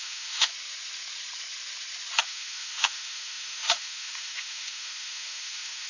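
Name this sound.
hiss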